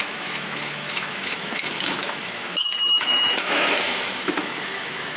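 Metal parts of a ball-joint press tool being handled on a steel workbench, giving scattered light clinks over steady workshop noise. A short high-pitched whine with overtones sounds about three seconds in.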